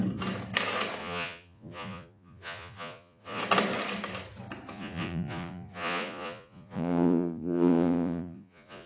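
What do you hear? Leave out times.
Irregular clicks, knocks and scrapes as a key is turned in a hidden cabinet lock and hands handle the cabinet's laminated board top, testing the lock.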